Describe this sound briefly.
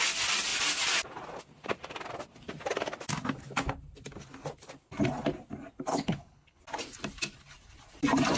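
A string of short household cleaning sounds: three longer bursts of rushing noise with scattered knocks and clicks between them.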